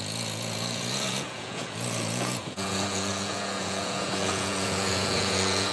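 Massey Ferguson tractor's diesel engine running steadily under load as it hauls a trolley heavily loaded with sugarcane. The engine note shifts abruptly about two and a half seconds in.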